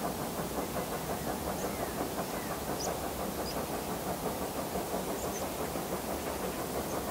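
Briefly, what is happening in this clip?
Distant steam locomotive approaching up the line, the chuffing of its exhaust growing steadily louder as it nears.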